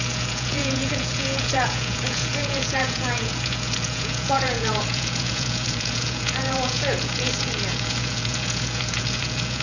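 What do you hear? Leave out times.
Swordfish steak and melting butter sizzling in a cast iron skillet: a steady frying hiss full of fine crackles.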